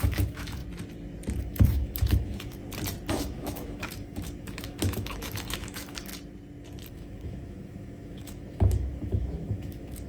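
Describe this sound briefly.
Silicone spatula pressing and spreading soft bread cubes across a metal plate: quiet, irregular soft crunching and scraping, with a few light knocks against the plate.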